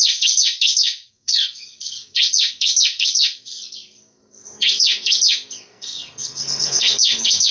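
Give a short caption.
Caged ciblek (bar-winged prinia) of the pale 'semi-crystal' colour form singing steadily.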